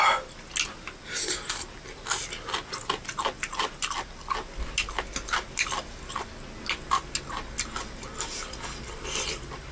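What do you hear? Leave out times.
A person eating instant ramyeon noodles.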